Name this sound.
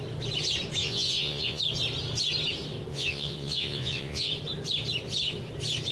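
sparrow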